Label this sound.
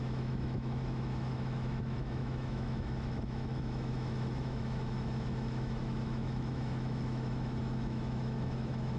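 outboard motor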